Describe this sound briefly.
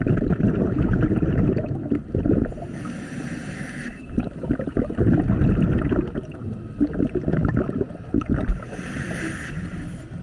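Scuba diver breathing through a regulator underwater.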